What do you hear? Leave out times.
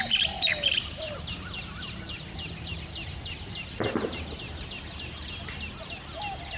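Birds chattering, heard faintly in about half a dozen short bursts of rapid high notes with quiet between them.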